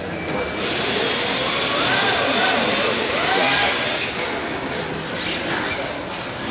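Two 1/10-scale electric RC drift cars launching and drifting side by side. A hissing rush starts about half a second in, with motor whine gliding up and down in pitch as the throttle changes.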